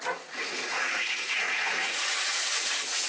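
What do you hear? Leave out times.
A few light knocks from handling the shower fittings.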